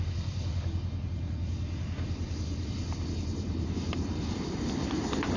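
Radio-controlled model jet landing and rolling out on the runway, its engine running low with a steady hum that grows slightly louder. A few sharp clicks come near the end.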